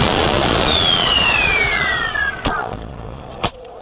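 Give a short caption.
Rocket flight heard from a camera riding on the rocket.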